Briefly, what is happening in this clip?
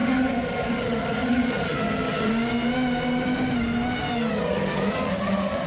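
Five-inch FPV quadcopter's 2207.5 1900 KV brushless motors and propellers whining steadily, the pitch wavering slightly with throttle.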